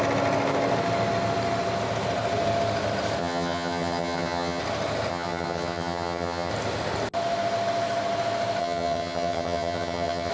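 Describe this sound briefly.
Milling machine with an end mill cutting solid D6 tool steel under flood coolant: a steady mechanical hum with a held mid-pitched whine.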